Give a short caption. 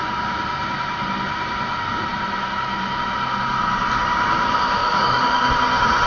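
Home-built 3D printer running, a steady whine of its stepper motors and fans that swells and eases as the print head moves.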